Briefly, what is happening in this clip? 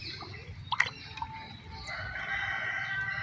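Water dripping and splashing off a wet fishing net as it is handled in waist-deep water.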